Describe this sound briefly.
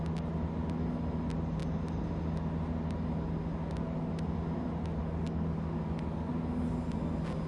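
Cessna 152's Lycoming O-235 four-cylinder engine and propeller running steadily at cruise power in flight, heard from inside the cockpit as a loud, even drone.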